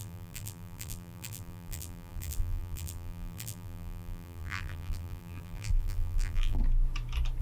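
Computer keyboard and mouse clicking in irregular clicks a few a second, coming thicker in the second half, over a steady low hum.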